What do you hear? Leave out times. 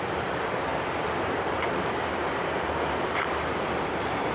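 Steady freeway traffic noise, a dense rumble with a few faint ticks.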